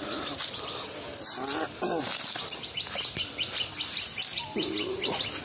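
Outdoor bird calls, with short calls about halfway through and again near the end, over scattered rustles and clicks from a wet cast net full of fish being dragged and laid on grass.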